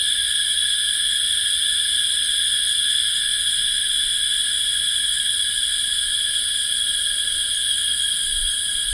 Cicada sounds
Binaural recordings
Sony PCM D100+ Soundman OKM II
Yuchi Township, 華龍巷43號